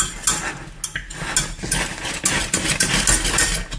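A wire whisk clicking and scraping against the sides of a stainless steel saucepan in quick, irregular strokes, as dissolved vanilla pudding mix is whisked into hot apricot juice.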